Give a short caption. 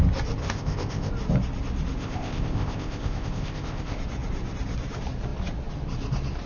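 Coloured pencil scribbling back and forth on a colouring-book page: faint scratching of quick, closely packed strokes.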